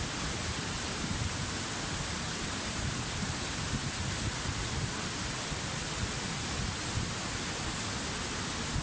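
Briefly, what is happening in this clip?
Waterfall cascading down rock slabs: a steady rushing of falling water with a low rumble underneath.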